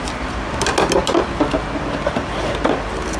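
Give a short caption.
Chef's knife slicing a red onion on a wooden chopping board.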